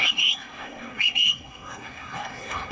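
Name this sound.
whistling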